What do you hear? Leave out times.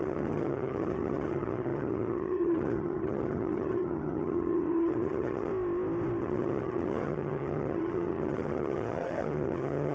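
1983 Maico 490's two-stroke single-cylinder engine, loud, revving up and down over and over as the throttle is worked while riding a dirt trail.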